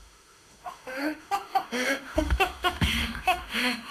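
Laughing: a short hush, then repeated short chuckles starting about a second in.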